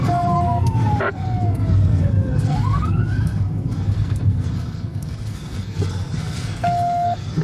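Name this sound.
police siren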